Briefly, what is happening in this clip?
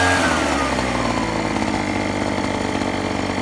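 Invatech 915 backpack mosquito mister's 4.7-horsepower engine running steadily at low revs.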